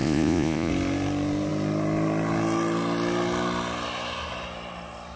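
Motorcycle engine running past close by, a steady engine note that fades away over the last couple of seconds as it rides off.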